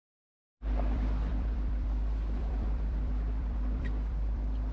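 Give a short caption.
Boat's outboard motor running steadily under way, with heavy wind rumble on the microphone.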